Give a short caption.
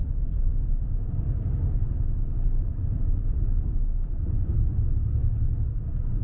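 Steady low rumble of a city bus in motion, heard from inside the cabin: engine and road noise while cruising.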